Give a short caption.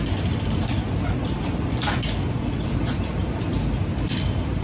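Plastic Connect Four checkers clicking.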